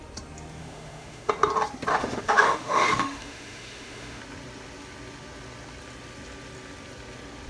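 A spoon scrapes and clatters against a metal pot of small spiced potatoes for a couple of seconds, starting about a second in. Afterwards the potatoes keep sizzling faintly as they fry.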